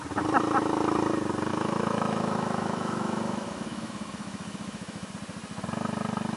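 Small scooter engine running with a fast, even pulse as the scooter rides along, picking up twice: about half a second in for roughly three seconds, and again briefly near the end. A few sharp knocks come at the start of the first pick-up.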